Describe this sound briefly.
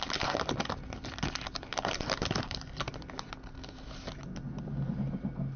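Foil wrapper of a Panini Select soccer card pack being torn open and peeled apart by hand.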